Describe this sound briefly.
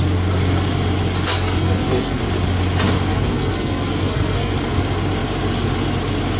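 Yanmar mini excavator's diesel engine running steadily.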